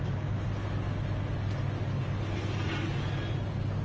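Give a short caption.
Steady low hum with an even rushing noise over it, from the running pumps and water circulation of a marine reef aquarium.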